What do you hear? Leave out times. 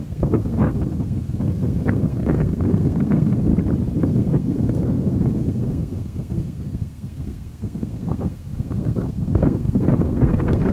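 Wind buffeting the microphone in a steady low rumble, with scattered light clicks and rustles from hands picking small shells out of dry grass.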